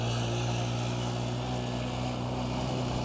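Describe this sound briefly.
Small youth ATV (four-wheeler) engine running at a steady speed, a constant hum that neither rises nor falls.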